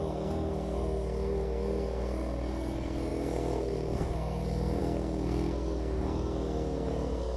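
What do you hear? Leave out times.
Vintage 1970s Arctic Cat snowmobile two-stroke engines idling, the pitch wavering up and down unevenly.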